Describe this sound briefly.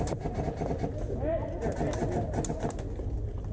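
Muffled, indistinct talking over a heavy low rumble on the microphone, with many short sharp clicks scattered through.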